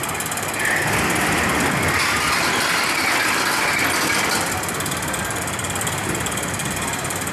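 Small steel roller coaster's train rattling along its track: a rushing metallic clatter that swells about half a second in and eases off just before halfway.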